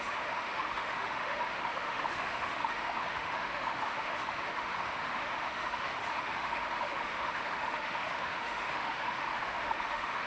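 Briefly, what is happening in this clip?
Small rocky stream running over little cascades, a steady rush of water.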